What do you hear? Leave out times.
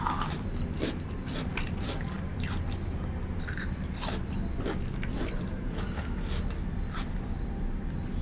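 Close-miked eating: biting and chewing a mouthful of pan-fried noodles and vegetables, with many short crunches and mouth clicks through the whole stretch.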